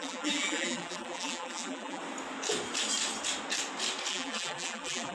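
Scales being scraped off a large river fish with a blade, a rasping scrape stroke after stroke. One loud stroke comes about half a second in, then from about halfway a quick, even run of strokes, nearly four a second.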